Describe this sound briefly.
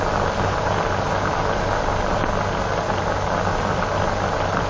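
Steady hiss and low hum of an old optical film soundtrack, with faint scattered crackles.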